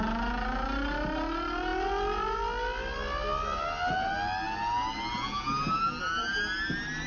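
A car audio system playing a test-tone frequency sweep loud: one tone gliding steadily upward in pitch from low to high, with several overtones rising alongside it.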